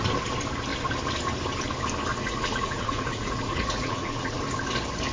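Pork belly sizzling and bubbling in its rendered fat in a clay pot: a steady hiss scattered with small pops. The adobo's liquid has cooked down and the pork is frying toward golden brown.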